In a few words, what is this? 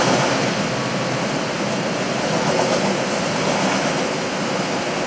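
train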